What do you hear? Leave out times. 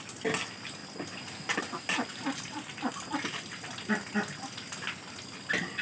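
Metal spoon and fork clinking against plates and bowls while eating, with wet slurping of noodles between the clinks.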